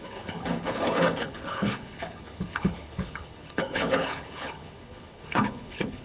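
Spatula chopping and scraping smoked ground beef in a cast iron skillet: irregular soft scrapes and taps against the pan, with a few sharper taps near the end.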